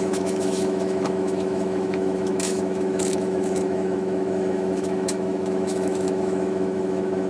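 A steady machine hum of several held tones, with scattered light clicks and taps. Near the end the hum stops abruptly and gives way to a lower hum.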